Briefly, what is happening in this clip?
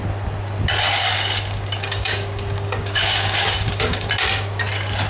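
Clams in their shells being dropped into a stainless-steel roasting tray of fish and tomatoes, clinking and clattering against the metal and one another.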